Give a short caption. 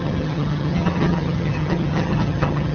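Bobcat T770 compact track loader's 92 hp Doosan diesel running as the machine drives and turns on rubber tracks.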